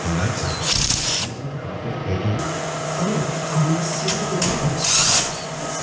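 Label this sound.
drill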